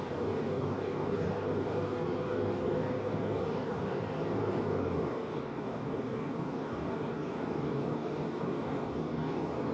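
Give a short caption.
Diesel engine and drivetrain of Stagecoach South West bus 18304 running under way, heard from a passenger seat inside the bus, a steady drone with a held whine.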